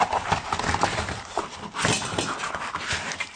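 Plastic and cardboard packaging being handled, a run of crinkling and rustling with irregular light knocks and taps.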